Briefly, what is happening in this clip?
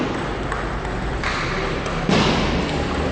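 Table tennis balls clicking off paddles and tables, an irregular patter of pocks from several games at once, with a couple of louder knocks.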